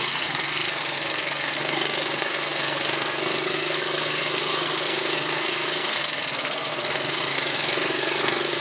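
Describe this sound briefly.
Motorcycle engine of a tricycle running steadily.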